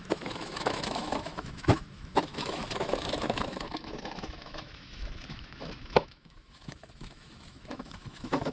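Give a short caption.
Irregular knocks, crunches and scrapes on stony, muddy ground.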